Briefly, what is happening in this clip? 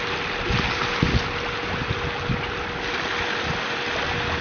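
Hundreds of small pond catfish churning the water surface as they feed: a steady fizzing splash that swells and eases, with wind buffeting the microphone in low thumps and a steady hum underneath.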